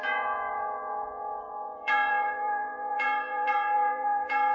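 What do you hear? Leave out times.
A hymn tune played slowly on a set of tubular bells struck with a hammer: about eight notes, each left ringing under the next.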